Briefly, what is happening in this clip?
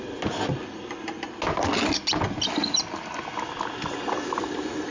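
1985 Black & Decker drip coffee maker mid-brew, gurgling steadily as its heater pushes water up to the filter basket.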